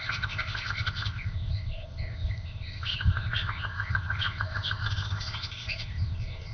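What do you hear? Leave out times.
Woodland birdsong.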